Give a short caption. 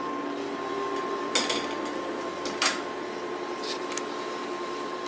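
Wire pet cage clinking.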